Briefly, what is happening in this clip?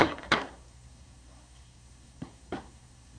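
Hammer blows driving silicon bronze ring nails into plywood.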